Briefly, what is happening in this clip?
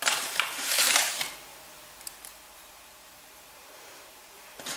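Spoon digging sugar out of a paper packet and tipping it into a bowl.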